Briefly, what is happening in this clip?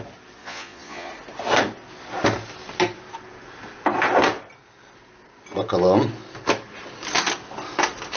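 Metal baking trays clattering and knocking as a hot tray of börek, covered by a larger tray, is turned upside down and set down. The knocks come irregularly.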